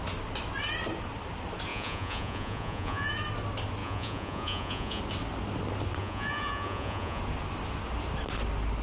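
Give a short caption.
Bengal kitten mewing.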